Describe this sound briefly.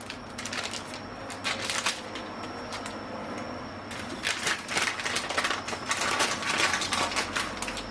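Kitchen items being handled.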